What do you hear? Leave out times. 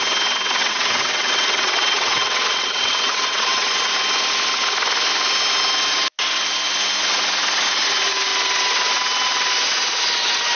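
Helicycle's turbine engine and rotor heard from inside the cockpit: a loud steady whine over a rushing noise.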